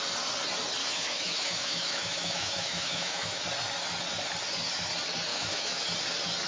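Bissell PowerFresh Slim steam cleaner (BA-BS2233S) jetting steam through its scraper nozzle: a loud, steady hiss with a low, uneven rumble underneath.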